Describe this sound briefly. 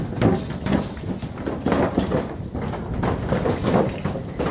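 Bicycle tyres rolling over the loose wooden plank deck of a bridge, the boards knocking and clattering irregularly over a steady low rumble.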